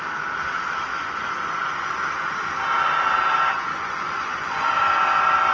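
Model diesel locomotive horn sounding two blasts, the second a little longer, over the steady running noise of the model trains.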